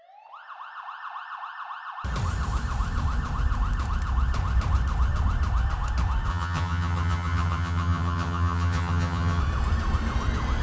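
Emergency vehicle siren in a fast, warbling yelp, joined about two seconds in by a loud low rumble full of crackles, with a slower rising tone over it in the second half. The siren cuts off shortly before the end.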